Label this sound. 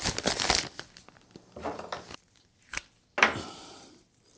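plastic bag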